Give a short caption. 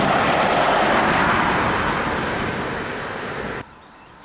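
A road vehicle passing on the highway.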